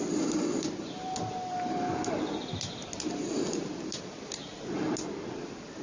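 Small neodymium magnet balls snapping onto a magnetic-ball lattice sculpture, making about ten sharp clicks at irregular intervals.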